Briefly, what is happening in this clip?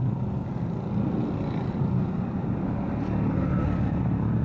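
Road traffic passing on the bridge deck: a steady rumble of engines and tyres that slowly grows louder.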